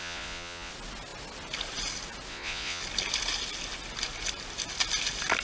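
A hooked bass splashing and thrashing at the surface beside a kayak, with one sharp, louder hit of water near the end.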